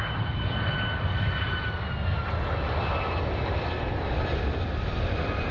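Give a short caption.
Boeing 757 jet airliner's engines on landing approach: a steady high whine in two tones over a low rumble.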